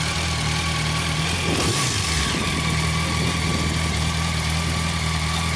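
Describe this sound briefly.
Yamaha YZF-R1 (RN20) inline-four engine idling steadily through its exhaust, the idle even and in good order.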